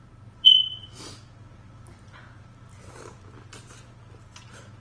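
Close-up eating sounds: a short, sharp high-pitched squeak about half a second in, the loudest thing here, then faint chewing, mouth clicks and smacks.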